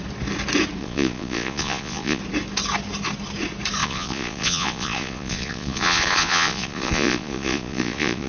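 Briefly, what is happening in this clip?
Biting into and chewing a chunk of crunchy white frost ice.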